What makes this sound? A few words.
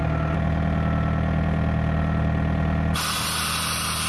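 air compressor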